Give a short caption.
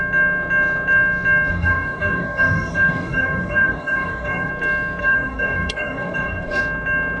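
Railway crossing bell ringing with a steady, regular pulse.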